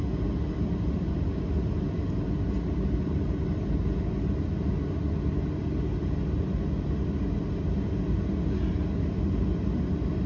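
Steady low rumble of a jet airliner, even and unbroken.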